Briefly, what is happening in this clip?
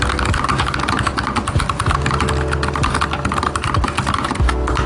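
Continuous fast typing on a NuPhy Air75 low-profile keyboard with stock, unlubricated Gateron Red low-profile linear switches: a dense, steady stream of key clacks.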